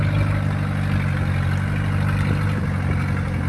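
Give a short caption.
Kubota DC-70 combine harvester's diesel engine running as it drives along a levee, its note rising and falling with speed and load.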